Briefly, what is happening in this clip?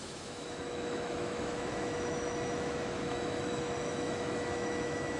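Electric trains at a station.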